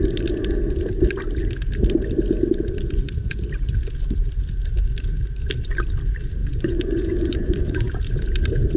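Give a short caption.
Underwater sound picked up by an action camera's housing: a low rumble of moving water with swelling gurgles and scattered small clicks and crackles.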